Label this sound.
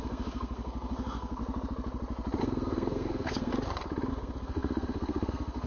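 motorcycle engine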